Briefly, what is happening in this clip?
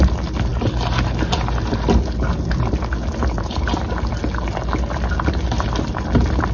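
Chicken and artichoke hearts simmering in broth in a stovetop pot, bubbling steadily with many small pops.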